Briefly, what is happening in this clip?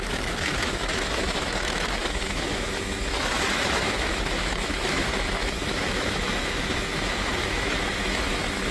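Helicopter in flight with its doors off: steady, loud turbine and rotor noise with wind rushing through the open cabin.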